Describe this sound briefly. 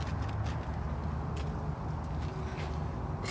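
Asphalt shingles and a bent metal step-flashing piece being handled and laid on a plywood roof deck.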